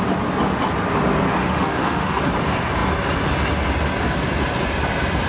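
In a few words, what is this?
freight train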